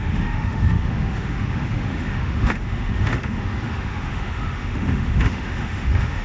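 Hong Kong double-decker electric tram running along street rails, heard on board: a steady low rumble from the wheels and running gear, with a few sharp knocks and rattles.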